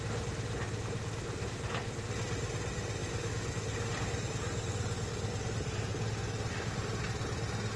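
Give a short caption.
Engine of a motorised two-wheeler running steadily as it rides along at low speed, a constant low drone.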